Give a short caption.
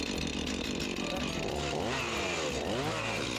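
Two-stroke chainsaw running and cutting dead timber into lengths, its engine revving up and dipping in pitch as the chain bites into the wood.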